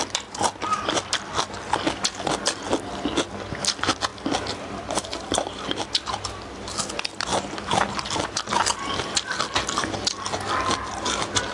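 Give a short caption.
Close-miked eating: biting and chewing with many short crunches and wet mouth clicks, as a person eats crisp winged beans and soft steamed pork skin.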